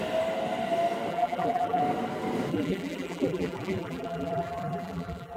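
JR West 521 series electric train pulling away from the platform. Its traction motors whine, rising in pitch as it accelerates, over the rumble of wheels on the rails. The sound fades near the end as the train draws away.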